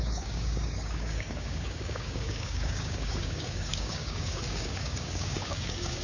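Water from a stone rock fountain trickling and splashing into its pond basin, a faint steady sound.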